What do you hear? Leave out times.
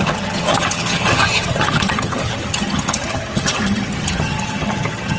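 Hoofbeats of a reining horse loping on soft dirt arena footing, an uneven run of dull thuds and clicks, with a low intermittent hum underneath.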